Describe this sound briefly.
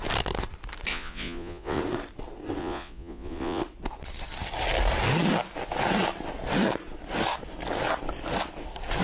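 A person biting and chewing frozen ice, a dense run of crunches.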